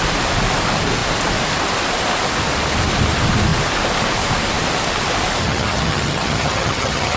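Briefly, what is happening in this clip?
Thunderstorm: steady rain hiss with rumbles of thunder.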